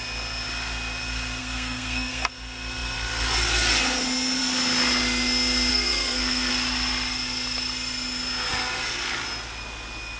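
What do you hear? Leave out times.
Radio-controlled model helicopter flying overhead: a steady high-pitched whine from its motor and rotors.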